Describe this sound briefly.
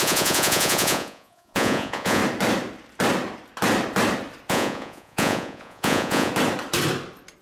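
Rifle fire.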